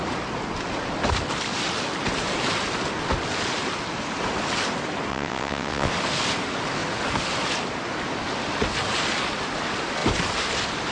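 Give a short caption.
Canoe running a whitewater rapid: a steady rush of churning river water with wind buffeting the microphone.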